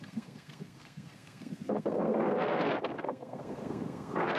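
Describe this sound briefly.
Wind rushing over the microphone of a camera moving downhill on a ski run.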